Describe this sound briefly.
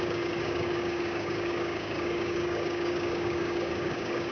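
Small fishing boat's engine running steadily: a constant, even hum with a single strong tone that does not change.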